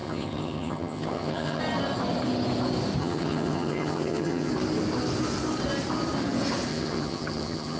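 Steady hiss of an outdoor propane burner under a wok of coconut-milk curry, with a continuous high insect trill behind it.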